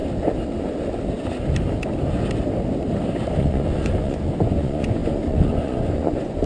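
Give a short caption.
Fat bike riding through snow: a steady low rumble of wind on the microphone and the wide tyres rolling.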